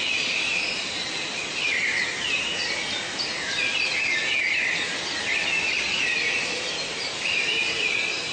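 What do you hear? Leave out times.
Nature ambience of many birds calling over and over in short chirpy phrases, overlapping one another, over a constant background hiss.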